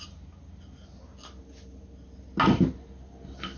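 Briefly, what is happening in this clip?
Wooden canvas-stretcher bars and small metal bolts and an Allen key being handled: light scattered clicks and taps.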